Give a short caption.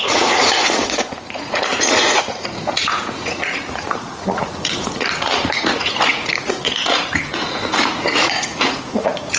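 Close-up eating sounds: repeated slurping and chewing from a bowl, with chopsticks clicking against the ceramic bowl.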